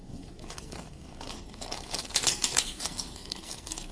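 Thin plastic packaging crinkling as it is handled: a run of light, irregular crackles, sparse at first and denser in the second half.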